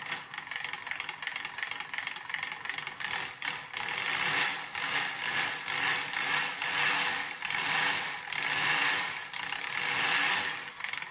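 3D-printed model V8 engine driven by eight 12 V solenoids starting and running: a fast, loud clatter of solenoid clicks and rattling printed plastic parts, starting suddenly. Its speed and loudness rise and fall several times as the throttle pedal is worked.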